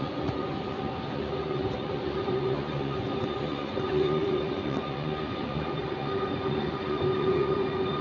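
Newag Griffin (PKP Intercity EU160) electric locomotive running, a steady electric whine of several held tones over rumbling rail noise.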